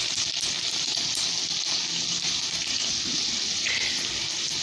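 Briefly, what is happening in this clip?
Moglai paratha shallow-frying in oil on a flat griddle.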